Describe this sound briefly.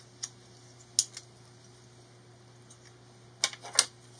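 Scattered small clicks and taps from handling a plastic garage door remote while its CR2032 coin cell is swapped and the case is pressed back together.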